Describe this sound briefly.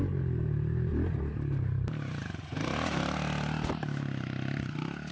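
Honda CRF110 pit bike's small single-cylinder four-stroke engine running as it is ridden around a dirt track. The revs rise and fall with the throttle while the bike stays in one gear, with the stock exhaust sounding fairly quiet.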